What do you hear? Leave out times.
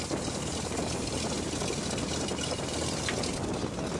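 Small propeller plane's engine running, heard from inside the cabin: a steady low drone mixed with rushing wind noise.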